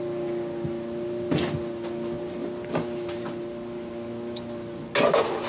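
Kitten spitting twice: a short spit about one and a half seconds in and a louder one about five seconds in, over a steady hum.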